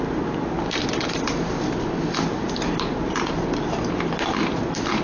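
Biting and chewing into the crisp chocolate coating of mini Magnum ice cream bars close to the microphone: scattered sharp cracks and crunches, several a second at times.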